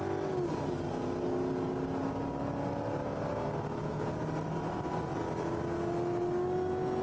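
Car engine accelerating, its pitch climbing slowly and dropping off twice, about half a second in and near the end, over steady road and engine noise.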